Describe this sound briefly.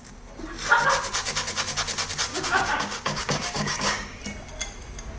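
Hand-sanding the bottom of a small aluminium pot with a scrap of sandpaper.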